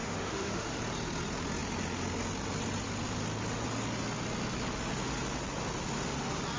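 Tractor's diesel engine running at a steady speed while the tractor drives along, with a constant low hum under a broad noise.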